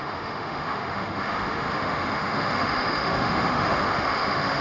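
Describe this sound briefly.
A car driving on an asphalt road, heard from inside the cabin.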